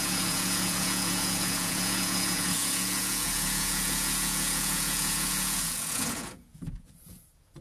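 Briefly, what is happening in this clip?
Parkside 12V cordless reciprocating saw, mounted blade-up under a benchtop table, running steadily as it cuts through a small wooden block.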